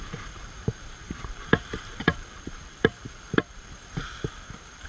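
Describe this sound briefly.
Booted footsteps over loose rocks: irregular, sharp knocks and clacks of stone on stone as the walkers step across a boulder-strewn dry creek bed.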